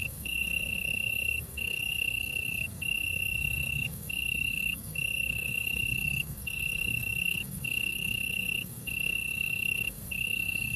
Solesmeser Str., Bad Berka, Deutschland - Suburban Germany: Crickets of Summer Nights 2022-No.1
Documenting acoustic phenomena of summer nights in Germany in the year 2022.
*Binaural. Headphones recommended for spatial immersion.
Thüringen, Deutschland, 19 August 2022, 23:59